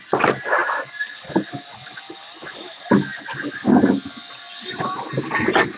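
Sealed, wrapped cardboard trading-card boxes handled on a table: scattered short crinkles, taps and scrapes, with a few sharp clicks near the start.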